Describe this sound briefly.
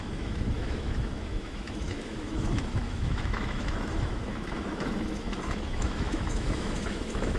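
Trek Remedy 8 full-suspension mountain bike descending a rough trail: a continuous rumble of tyres over the ground, with many small rattles and knocks from the bike throughout.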